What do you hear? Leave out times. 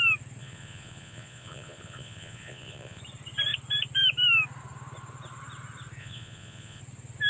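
Blue-breasted quail call played as a lure through a small portable speaker.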